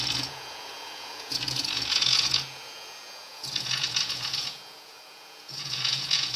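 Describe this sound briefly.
Anet E16 3D printer's stepper motors buzzing and whining through repeated moves of the print head and bed.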